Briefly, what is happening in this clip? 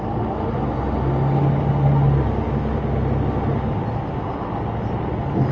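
Caterpillar C9 ACERT diesel engine of a 2004 Neoplan AN459 articulated bus, heard from the back of the bus.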